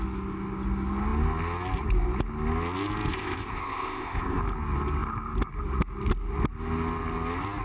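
Yamaha GP1200R jet ski's two-stroke triple running under way, its pitch dropping and climbing again several times as the throttle is worked, over low wind rumble on the microphone. A few sharp knocks break in near the middle and toward the end.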